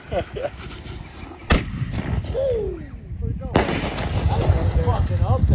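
A consumer firework artillery shell going off: a sharp bang as it launches from its mortar tube, then a second sharp bang about two seconds later as it bursts in the air.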